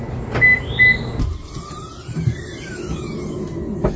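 A button click, then two short high beeps from a Toyota Prius answering its key fob, followed by a few soft low knocks.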